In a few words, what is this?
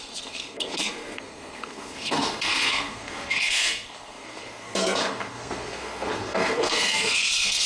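wok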